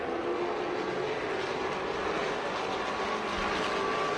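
Pack of late model stock cars with V8 engines running at racing speed around a high-banked short oval, their engines blending into a steady drone.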